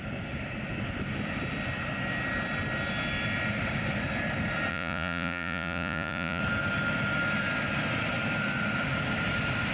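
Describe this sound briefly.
Four turbofan engines of a USAF RC-135 reconnaissance jet running as it taxis: a steady, loud jet whine over a low rumble.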